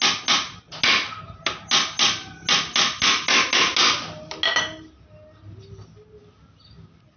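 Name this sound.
hammer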